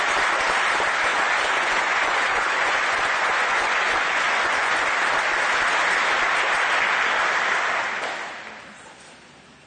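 Audience applause filling a large hall, steady and loud, then dying away about eight seconds in.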